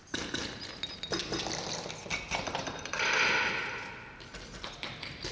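Scattered light clinks and taps with brief metallic ringing, and a louder hiss of noise swelling and fading about three seconds in.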